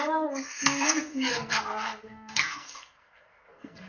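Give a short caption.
Steel plates and bowls clinking and scraping against each other as food is handled, in a string of short clatters.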